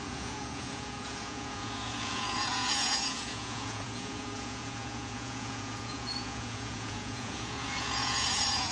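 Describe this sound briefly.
Concrete mixer pump machine running steadily, a constant mechanical drone with a whine.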